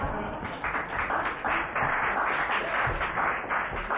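Audience applauding, a dense run of many hands clapping.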